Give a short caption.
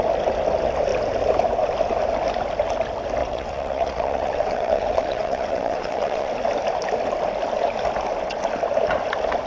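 Steady rush of a shallow, rocky river flowing, with a few faint clicks on top.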